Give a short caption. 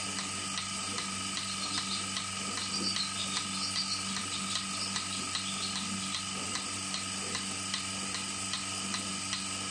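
Milking machine running on a cow: a steady hum from the vacuum pump with the pulsator's regular ticking.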